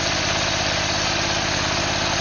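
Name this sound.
engine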